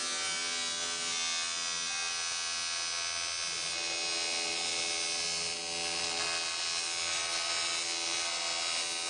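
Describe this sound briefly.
TIG welding arc running a bead.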